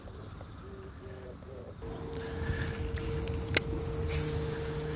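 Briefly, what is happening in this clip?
Insects chirping steadily in a continuous high trill.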